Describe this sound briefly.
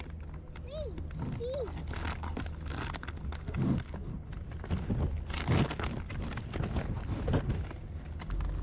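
Bison crowding a truck's open window for feed: repeated close knocks and bumps against the truck and microphone over a steady low rumble.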